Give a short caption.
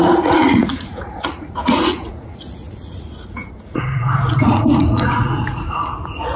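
Spoon and straw stirring milk in a drinking glass, with a scraping stretch early and several sharp clicks against the glass.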